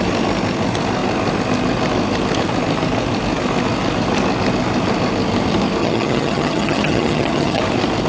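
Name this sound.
electric mixer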